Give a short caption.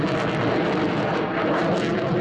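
Loud, steady jet noise from an F-16 fighter flying a tight aerobatic turn.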